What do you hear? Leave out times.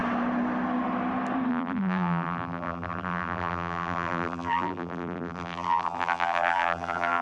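Toyota Celica with an aftermarket Veilside titanium exhaust accelerating through the gears.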